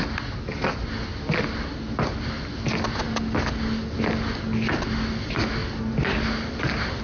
Sound effects > Human sounds and actions
Sound of Walking Steps.